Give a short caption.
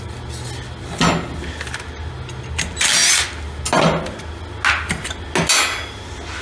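Scattered metallic clinks and knocks as the sheet-metal fan shroud is pried and worked off the electric motor of a two-stage vacuum pump with a screwdriver.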